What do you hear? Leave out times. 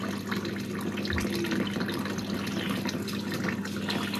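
Water pouring in a steady thin stream from a glazed clay jug into a plastic bottle packed with green olives, filling the bottle to cover the olives for curing.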